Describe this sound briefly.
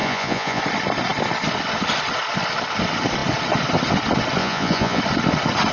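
Steady mechanical running noise like an idling engine or motor, with a few faint short clicks.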